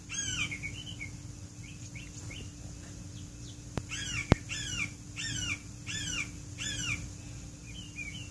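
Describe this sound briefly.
Hawks squawking.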